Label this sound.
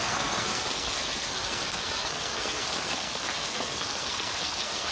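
rain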